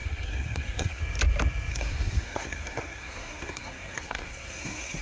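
Scattered small knocks and clicks from people shifting about inside a car, over a low rumble that fades about two and a half seconds in.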